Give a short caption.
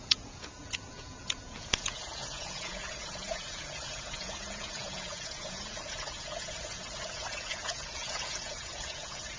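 A few crisp bites and chewing clicks.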